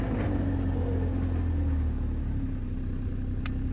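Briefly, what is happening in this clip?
Snowmobile engine running steadily while the machine travels over snow, with a strong low hum.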